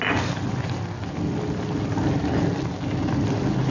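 Chicken stew simmering in an aluminium wok, bubbling steadily. About a quarter second in, a metal spoon gives one short knock or scrape against the pan.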